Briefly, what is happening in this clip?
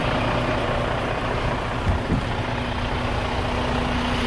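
Detroit Diesel DD15 14.8-litre six-cylinder diesel in a 2014 Freightliner Cascadia idling steadily, heard with the hood open.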